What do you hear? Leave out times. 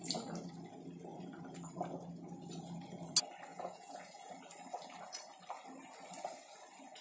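Thick dal bubbling as it simmers in a pot on a gas stove, with a few small clicks.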